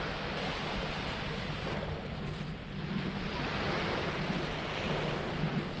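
Small waves breaking and washing up a sandy beach in a steady wash of surf noise, with wind rumbling on the microphone.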